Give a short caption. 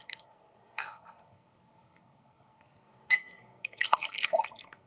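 Silicone-coated balloon whisk beating eggs in a bowl: quick, irregular wet clicks and taps.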